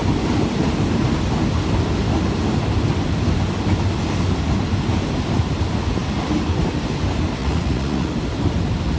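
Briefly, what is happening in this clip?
Passenger train running on the line, heard from inside a carriage with open windows: a steady rumble of wheels on the rails.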